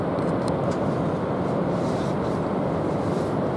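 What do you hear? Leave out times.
Ocean surf breaking along the beach: a steady, even roar.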